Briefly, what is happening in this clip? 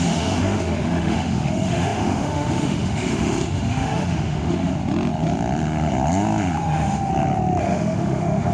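Motocross bikes racing on a dirt track, their engines revving up and down as they accelerate, with several engine notes overlapping.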